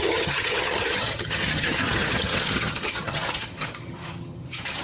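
Cake-mix packet crinkling as dry cake mix is poured out into a stainless steel mixing bowl; the rustle dies away after about three and a half seconds.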